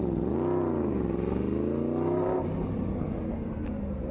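Yamaha YZF-R1M's crossplane inline-four engine revving as the bike rides off, its pitch dipping and climbing twice, then holding steadier and fading away.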